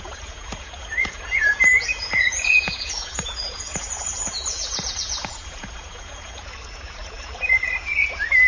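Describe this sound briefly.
Birds singing.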